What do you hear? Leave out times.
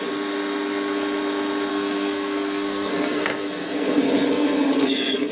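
Warco WM180 mini lathe running while a tool plunges a V-groove into a spinning metal pulley: a steady drive whine with a high-pitched cutting squeal on top.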